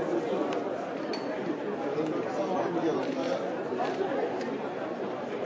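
Indistinct chatter of many people talking at once in a large conference hall, with no single voice standing out. A few light clicks are heard over it.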